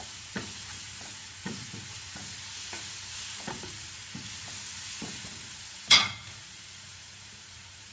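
Shallots and ground spice paste sizzling in coconut oil in a non-stick frying pan, stirred with a wooden spatula that scrapes and taps against the pan about once a second. About six seconds in comes a single sharp clack, the loudest sound, as the spatula is set down.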